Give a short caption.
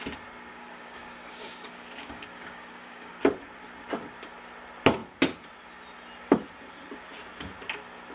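Hand tools knocking and clinking on a plywood bench as copper windings are pulled off transformer coils, over a steady low hum.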